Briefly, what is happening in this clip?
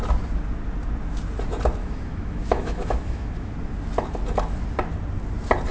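Sushi roll being worked on a cutting board: a series of light, irregular knocks and taps, some in quick pairs, over a steady low hum.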